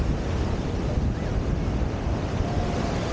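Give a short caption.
Ocean surf breaking and washing up a sandy beach, a steady rushing wash, with wind buffeting the microphone and adding a low rumble.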